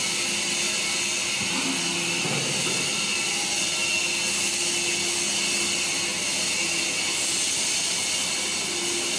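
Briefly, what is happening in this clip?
Hydraulic metal swarf baler running: its electric motor and hydraulic pump give a steady hiss with a faint hum underneath.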